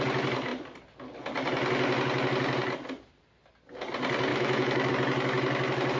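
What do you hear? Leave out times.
Portable Singer sewing machine stitching fabric, running at a steady speed in bursts.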